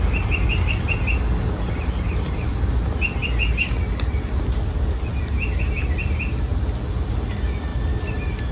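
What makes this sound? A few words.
bird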